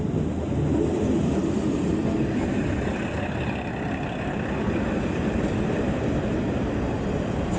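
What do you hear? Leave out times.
Two-car KiHa 40 diesel railcar train approaching and running in alongside the platform.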